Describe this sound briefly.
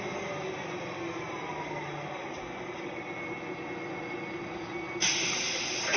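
San Diego MTS city bus running, with a faint whine that falls in pitch.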